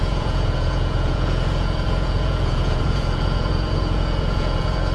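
Steady low rumble of a vehicle engine running outside the open front door, with a faint constant hum and no change over the few seconds.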